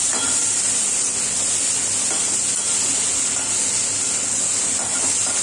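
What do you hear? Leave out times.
Prawns frying in mustard oil in a wok, a steady sizzle, with a metal spatula scraping and clicking against the pan now and then as they are stirred and turned.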